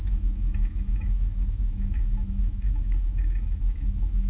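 Wind buffeting a camera microphone mounted on a parasail frame in flight: a loud, steady low rumble with a constant low hum beneath it.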